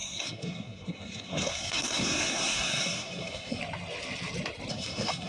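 A scuba diver entering the sea off a boat's stern: a splash about two seconds in, followed by about a second of rushing, churning water.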